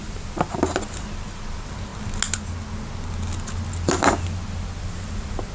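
A few light, sharp clicks from hands handling clay and small tools on a worktable: a short run of clicks about a second in, then two quick double clicks a little under two seconds apart.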